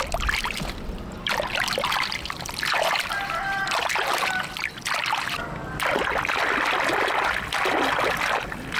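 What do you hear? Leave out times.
Water splashing and sloshing in irregular bursts throughout.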